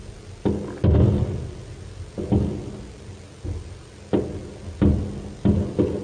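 Aerial firework shells bursting in an irregular series of about eight bangs, each a sharp crack followed by a low rolling echo; the loudest comes about half a second in.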